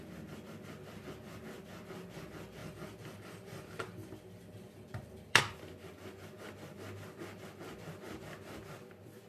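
Plastic rolling pin rolling out a ball of dough on a floured countertop, a steady rubbing back and forth. There is one sharp knock about five and a half seconds in and a lighter one a little before it.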